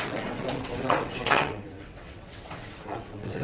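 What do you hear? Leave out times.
Paper rustling: sheets being pulled out of a large manila envelope and handled, in a string of short swishes.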